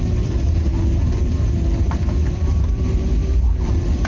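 Cabin noise of a Boeing 767-300ER during its landing rollout, spoilers raised: a loud, steady low rumble from the engines and the wheels on the runway, with a steady hum and a few light rattles.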